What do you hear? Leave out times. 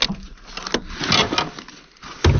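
Rummaging in a bag and handling fishing gear in a small boat: scattered rustles and clicks.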